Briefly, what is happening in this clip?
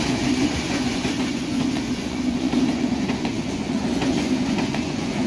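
Bangladesh Railway intercity train's passenger coaches passing close by: a loud, steady rumble of steel wheels running on the rails, with an even droning hum beneath it.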